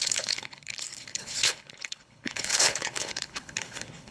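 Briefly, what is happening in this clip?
A Pokémon TCG booster pack's foil wrapper being torn open and crinkled in irregular bursts of crackling.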